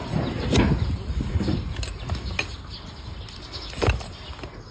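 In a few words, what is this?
hoof trimming knife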